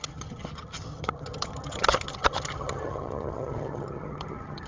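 Close handling noise from a head-mounted camera being moved about: a run of clicks and knocks, with two louder knocks about half a second apart about two seconds in, over a steady low rumble.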